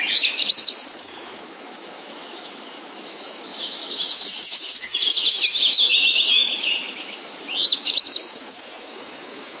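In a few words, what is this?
bird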